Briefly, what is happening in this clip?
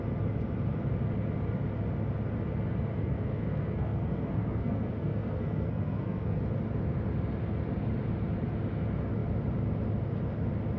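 Cabin noise of a CRJ1000 regional jet at takeoff power: a steady roar from its two rear-mounted General Electric CF34 turbofans.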